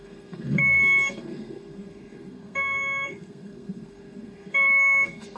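Hospital IV infusion pump alarm beeping, a short multi-tone beep about every two seconds (three beeps), over a steady low hum. The alarm signals a patient-side occlusion in the IV line.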